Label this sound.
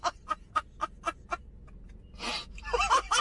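laughter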